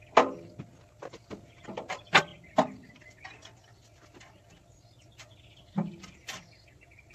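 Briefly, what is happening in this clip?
Oxy-fuel cutting torch hissing steadily as it cuts through quarter-inch steel plate, with two short, much louder rushes.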